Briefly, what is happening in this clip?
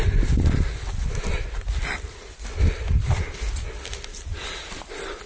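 Footsteps on dry grass and heavy breathing of someone hurrying after a dog.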